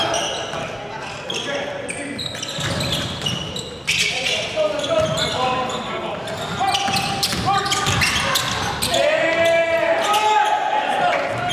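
Basketball game on a hardwood gym floor: the ball bouncing, sneakers squeaking and players shouting. A burst of squeaks comes near the end.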